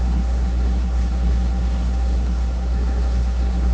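Steady electrical mains hum: a low drone with a ladder of faint, evenly spaced higher tones above it, unchanging throughout.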